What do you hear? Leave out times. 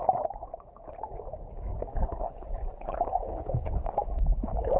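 Muffled underwater sound picked up by an action camera in its waterproof housing: water sloshing and gurgling around the housing with low rumbling and a few sharp knocks.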